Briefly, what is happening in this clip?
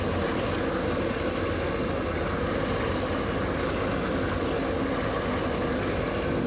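Steady noise of water boiling under an enamel steamer pot on the stove.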